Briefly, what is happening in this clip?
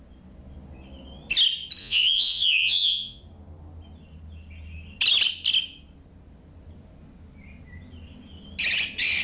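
Orange-headed thrush singing.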